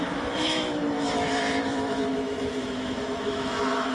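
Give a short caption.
NASCAR Cup car's V8 held at high revs through a victory burnout.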